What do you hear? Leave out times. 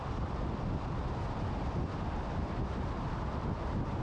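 A car driving at a steady speed: continuous road and wind noise, a low, even rumble that does not change.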